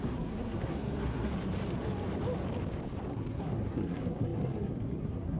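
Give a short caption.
Wind buffeting the microphone over rushing water.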